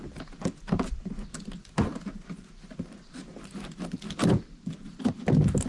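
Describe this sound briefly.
A cardboard chainsaw box being opened and handled by hand.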